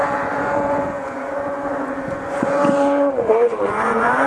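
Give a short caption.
Snowmobile engine running hard in deep powder.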